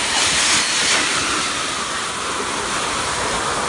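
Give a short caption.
Steady, loud rushing hiss of air blowing up through the holes of a perforated concrete vent cover.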